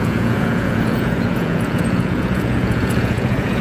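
Road traffic noise from cars passing close by, under a steady low rumble of wind on the microphone of a moving scooter.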